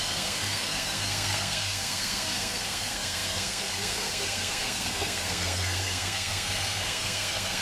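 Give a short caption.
Marinated lamb pieces sizzling steadily in a nonstick frying pan over a gas flame, with a low steady hum underneath.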